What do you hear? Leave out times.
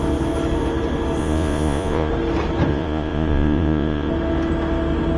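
Scrap material handler running with a steady hydraulic whine while its grapple lifts, swings and drops loads of crushed scrap metal.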